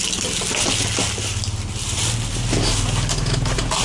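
Handling noises from unpacking a cardboard TV box: scattered knocks, scrapes and rustling of plastic wrap and packing, the sharpest knock near the end, over a steady low hum.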